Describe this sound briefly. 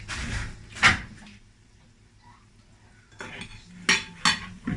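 A slotted metal spoon clinking and scraping against a metal cooking pot and a ceramic plate as fried pieces are scooped out. Irregular clinks.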